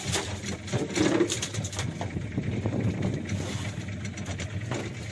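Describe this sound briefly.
Small boat engine running steadily at a low pitch, with scattered clicks and knocks over it.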